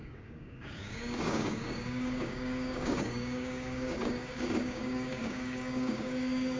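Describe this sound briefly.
Black & Decker GrassHog 800 W electric string trimmer running with a steady motor whine.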